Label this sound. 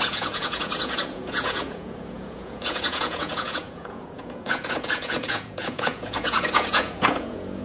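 file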